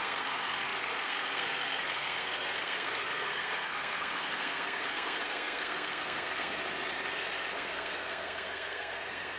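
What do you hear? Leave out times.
Caterpillar 3406 inline-six diesel engine in a 1976 International 2070 truck idling steadily.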